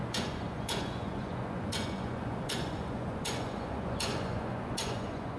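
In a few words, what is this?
hammer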